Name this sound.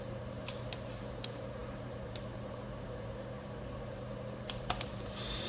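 computer mouse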